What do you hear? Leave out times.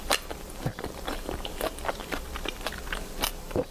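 Close-miked eating: a person chewing and crunching on spicy braised fish picked off the bone by hand, with many small irregular wet clicks and crackles of mouth noise.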